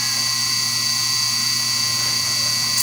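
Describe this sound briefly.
Steady electrical hum with a constant high-pitched whine over an even hiss.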